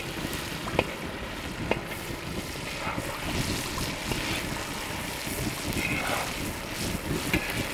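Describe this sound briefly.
Meat and vegetables frying in oil in a wide black wok, a steady sizzle with scattered clicks of pieces dropping in and being stirred.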